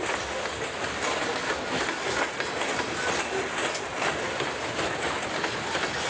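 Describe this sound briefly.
Loaded covered hopper cars of a freight train rolling past close by: a steady rush and rattle of steel wheels on rail, with many sharp clicks as the wheels cross rail joints.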